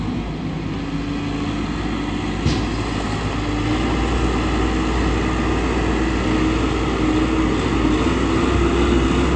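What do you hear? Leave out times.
Cat 424 backhoe loader's diesel engine running under load as the machine drives with a full front bucket, growing louder as it comes close.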